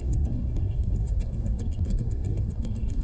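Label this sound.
insect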